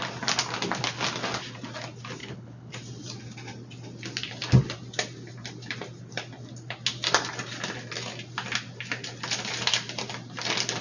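Clear plastic packaging bags crinkling and crackling in the hands as they are handled and picked open, with one low thump about four seconds in.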